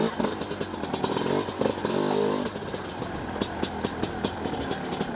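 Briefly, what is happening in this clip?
Enduro motorcycle engine running as the bike picks its way over a rocky trail, with scattered knocks and clatter from the bike striking rocks.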